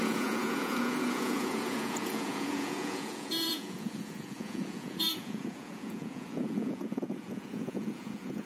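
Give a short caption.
Road traffic on a hairpin bend: a bus engine running as the bus rounds the curve.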